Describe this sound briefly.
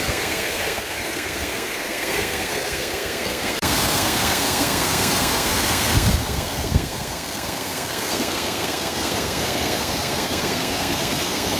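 Tall waterfall pouring down a steep rock face: a steady, full rush of falling water.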